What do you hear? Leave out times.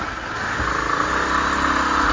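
Motorcycle engine running as the bike pulls away and rides along the street, with wind and road noise on the rider's camera microphone.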